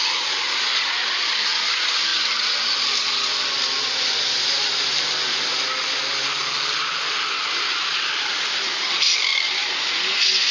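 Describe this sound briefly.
Several banger racing cars' engines running around an oval track in a steady, dense mix, with engine notes rising and falling as the cars accelerate and lift off.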